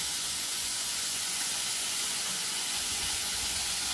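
Potatoes and onions sizzling as they fry in a little oil in a wok, a steady even hiss.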